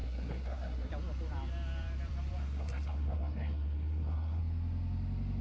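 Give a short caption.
Steady low rumble of a vehicle ride, heard from inside the cab of a park shuttle on a dirt track.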